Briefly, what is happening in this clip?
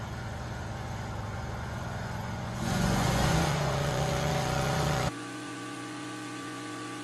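Stick welding with a 6010 rod on a steel pin boss: the arc crackles over the steady drone of a running engine. The sound jumps abruptly between louder, noisier stretches and quieter, steadier ones several times.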